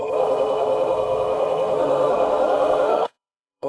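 Telephone ringing: a fast trilling ring that steps up in pitch twice, then stops a little after three seconds in. Short, evenly spaced beeps follow, about one a second.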